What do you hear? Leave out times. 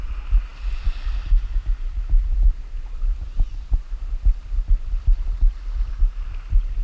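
Wind buffeting the camera microphone: a steady low rumble full of irregular thumps.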